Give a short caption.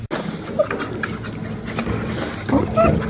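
A dog whining with short yelps as it goes for the turning wheel of a pushed wheelbarrow.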